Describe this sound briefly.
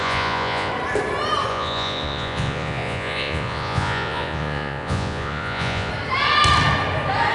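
Indoor volleyball rally: sharp thumps of the ball being served, passed and hit, with players' short shouted calls and background voices echoing through a large sports hall.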